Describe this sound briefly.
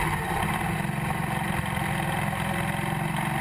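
Race car engine running hard at speed, heard from inside the cockpit, its pitch rising and falling slowly as the throttle changes.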